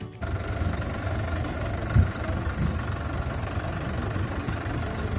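Farm tractor engine idling steadily, with two brief louder thumps, one about two seconds in and one near the end.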